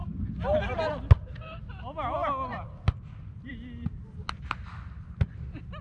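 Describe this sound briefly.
A volleyball being struck again and again during a rally: a dozen or so sharp smacks spread through.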